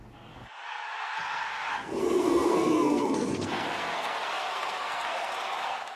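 Recorded crowd of fans cheering and shouting, used as a segment-opening stinger: it swells up over the first second or so and grows louder about two seconds in, then holds steady.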